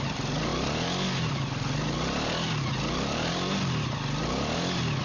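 ATV engine revving up and down over and over, its pitch rising and falling about once a second.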